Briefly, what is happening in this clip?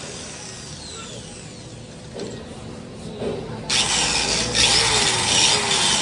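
Tire-repair tool work: rubbing and scraping on the tire with small knocks.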